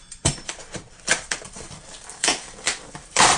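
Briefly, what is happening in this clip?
Pizza cutter's rolling blade scraping and clicking across a cardboard box as it slices through cloth-reinforced packing tape: a run of irregular sharp clicks and scrapes.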